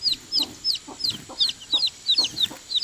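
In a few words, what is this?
chick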